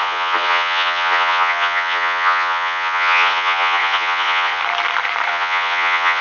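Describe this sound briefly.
Fried eggs and ham sizzling in a frying pan over low heat, a steady dense crackle of small pops.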